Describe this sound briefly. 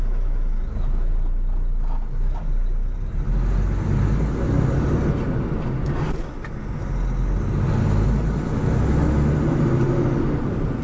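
Kenworth road train's diesel engine running loud and steady.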